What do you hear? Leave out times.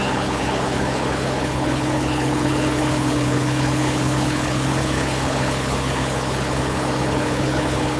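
Hako Citymaster 600 sweeper's engine and litter-vacuum suction fan running as a steady hum, with a couple of brief faint clicks.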